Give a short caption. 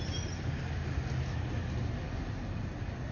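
City street traffic.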